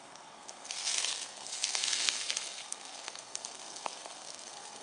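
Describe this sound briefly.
Plastic bubble wrap crinkling as a wrapped figure is handled, in two bursts of crackling.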